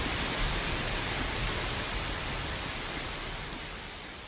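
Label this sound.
rain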